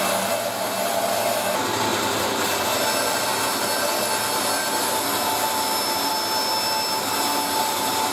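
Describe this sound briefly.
Floor-standing bandsaw running and cutting a long curve through a wooden sheet, a steady sawing noise throughout.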